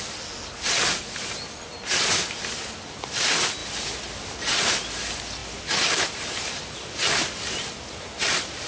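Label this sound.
scythe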